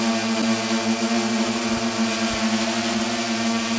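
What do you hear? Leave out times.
Quadcopter drone's electric motors and propellers humming steadily in flight, one held pitch with several overtones, picked up close by the drone's onboard camera.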